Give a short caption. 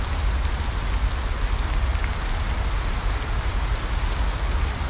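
Heavy rain falling steadily through forest foliage: a dense, even hiss with a deep rumble underneath and scattered drop ticks.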